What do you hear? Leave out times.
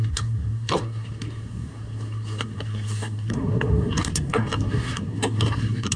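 Ratchet and spark plug socket on an extension, clicking and clinking metal on metal as a spark plug is loosened and unscrewed.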